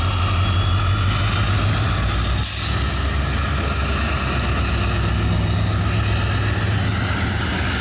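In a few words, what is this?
diesel locomotive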